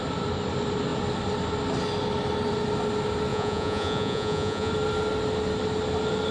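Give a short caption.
Electric locomotive running, heard from the cab, with a steady rumble and a whine whose pitch rises slowly as the train gathers speed.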